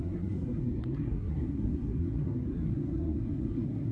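Jet airliner cabin noise heard from a window seat: a steady, even low rumble of engines and rushing air. A faint click comes about a second in.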